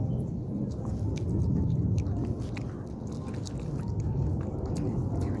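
A Pomeranian chewing and biting a treat, with many short crunching clicks, over a loud low rumble.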